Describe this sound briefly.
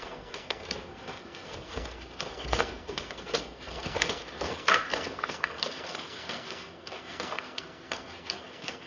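Boston Dynamics Spot quadruped robot's feet clicking and tapping on a hard floor in an irregular patter, with knocks as its arm handles a door, over a faint steady whine.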